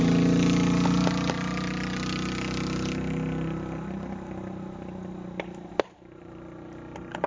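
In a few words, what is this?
vehicle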